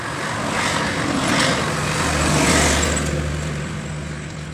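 A road vehicle passing by: its engine and tyre noise swell over a couple of seconds, peak near the middle with a low steady engine hum, and fade away again.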